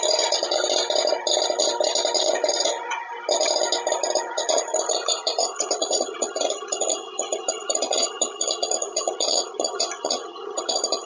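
Popcorn kernels popping in a glass microwave popcorn popper (Ecolution Micro-Pop), many sharp pops a second, over the steady hum of the running microwave oven. The pops grow sparser near the end as the popping nears its finish.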